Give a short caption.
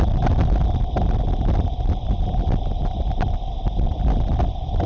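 Gusty storm wind buffeting an outdoor webcam's microphone: a loud, steady low rumble with frequent crackles and a constant faint hum on top.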